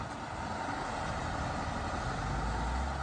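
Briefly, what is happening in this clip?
Heavy diesel earthmoving machinery working: a low engine rumble that rises and falls repeatedly as it is loaded, with a steady higher whine during the louder stretches and a few sharp knocks.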